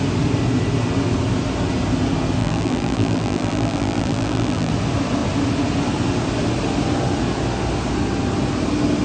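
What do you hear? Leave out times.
Steady low mechanical hum and rumble of machine-shop background noise.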